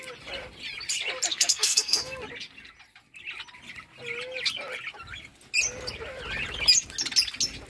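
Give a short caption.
A flock of budgerigars chattering: a continuous run of quick chirps, warbles and squawks, with louder spells.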